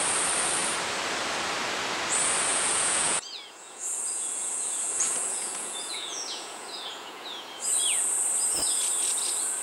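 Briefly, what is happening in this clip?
Loud, steady rush of a rocky mountain stream.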